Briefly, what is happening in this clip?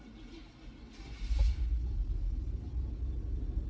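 1990 Chevy pickup engine hotwired.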